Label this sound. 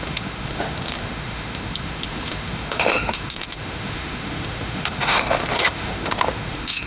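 metal jangling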